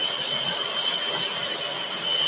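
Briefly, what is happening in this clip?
Scroll saw running and cutting tight fretwork in a thin panel, a steady high-pitched whine and hiss from the blade that grows louder in spells as the work is fed into the cut.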